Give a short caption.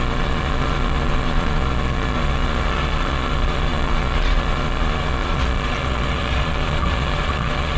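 Steady electrical mains hum, a stack of constant tones.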